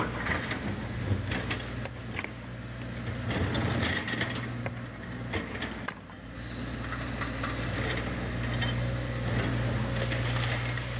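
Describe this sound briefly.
Sumitomo SH210 hydraulic excavator's diesel engine running steadily under load, with irregular knocks and clatter of stone throughout.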